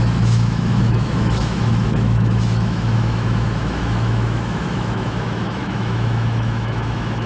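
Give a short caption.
A CrossCountry Voyager diesel multiple unit's underfloor diesel engines running with a steady low hum as the train rolls slowly into the platform.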